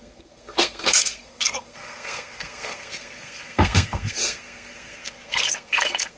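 A few soft knocks and clicks from things handled on a desk, with one heavier low thump about three and a half seconds in.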